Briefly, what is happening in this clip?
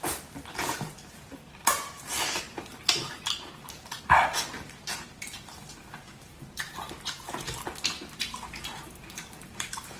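Close-up eating sounds: lips smacking and sucking wet, saucy braised anglerfish meat off the bones, as short irregular clicks and slurps.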